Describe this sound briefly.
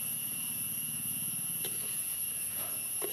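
Steel ladle clicking and scraping against a clay pot as shallots and dried red chillies are stirred in it, over a steady high buzz of crickets.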